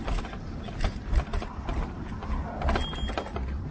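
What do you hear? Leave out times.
Tern HSD cargo bike rattling and knocking over a rough, wet path, with tyre noise and a low wind rumble, as picked up by a camera mounted on the handlebars.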